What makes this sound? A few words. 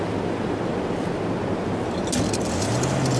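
car engine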